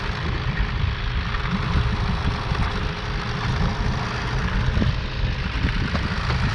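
Wind rumbling steadily on the microphone, with a faint steady hum underneath.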